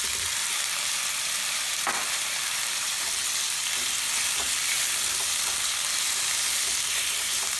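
Tomato wedges sizzling in hot oil in a frying pan, a steady hiss that starts as they go in, while they are stirred with a spatula. One sharp tap about one and a half seconds in.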